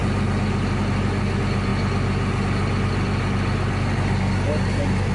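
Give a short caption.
Heavy logging-machine diesel engine idling steadily, an even low drone that holds the same speed throughout.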